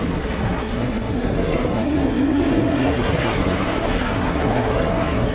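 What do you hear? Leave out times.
KTM Duke 250's single-cylinder engine running steadily while the motorcycle rides along, with wind rushing over the microphone.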